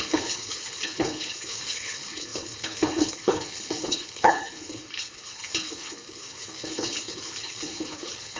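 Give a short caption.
Grated coconut, chickpeas and dried red chillies sizzling in oil in a steel pan while being stirred, with frequent short scraping clicks over a steady sizzle.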